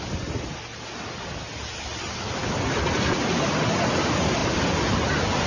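Floodwater rushing in a fast torrent: a steady, noisy rush of water that grows louder about two and a half seconds in.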